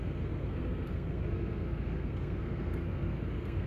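Steady engine and road rumble heard inside a car's cabin while driving.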